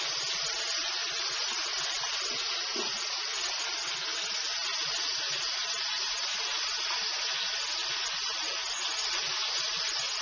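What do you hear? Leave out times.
Bathroom sink tap running steadily while hands are washed under the stream.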